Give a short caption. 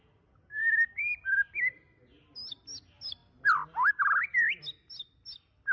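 White-rumped shama singing loudly.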